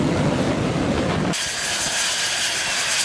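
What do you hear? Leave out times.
F-35 fighter jet's turbofan engine.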